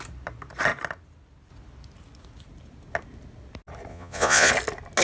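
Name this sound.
plastic toys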